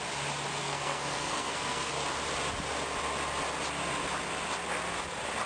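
Steady mechanical hum of an outdoor air-conditioning unit running, with a faint high tone over it.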